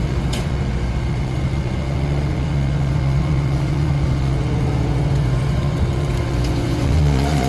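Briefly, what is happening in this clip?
Kubota tractor's diesel engine running steadily.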